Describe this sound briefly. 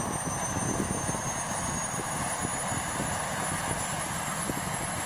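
Piper M600's Pratt & Whitney PT6A turboprop engine starting.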